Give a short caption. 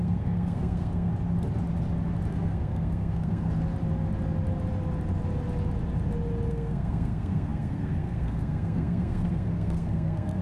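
Volvo B7RLE bus heard from inside the saloon while under way: the six-cylinder diesel running steadily with road noise, and a thin whine from the ZF automatic gearbox that slides slowly in pitch as the speed changes.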